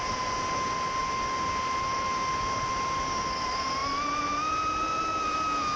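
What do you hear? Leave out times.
Brushless motors and HQ 5x4x4 propellers of a Vortex 250 Pro racing quadcopter, running on a 4S battery, whining steadily in flight, heard from the onboard GoPro with a rush of wind and prop wash.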